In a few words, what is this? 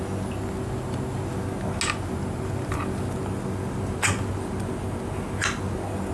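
transmission parts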